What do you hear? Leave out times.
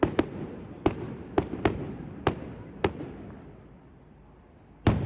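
Fireworks display.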